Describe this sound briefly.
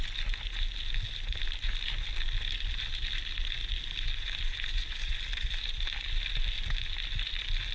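GT Outpost Trail mountain bike rolling along a woodland track strewn with fallen leaves: a steady crackling hiss of tyres on grit and leaves, with many small clicks and rattles and a low rumble, as picked up by a chest-mounted GoPro.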